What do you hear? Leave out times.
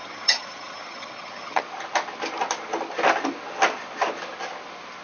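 Small screwdriver working tiny screws out of a VIC-20 keyboard: light scattered clicks and scrapes of metal on metal.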